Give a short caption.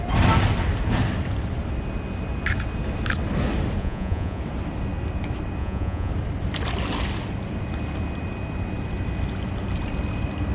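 Sea water sloshing against shoreline rocks in a steady low rush.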